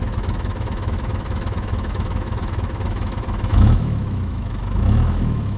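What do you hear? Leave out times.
Remote-control toy dump truck.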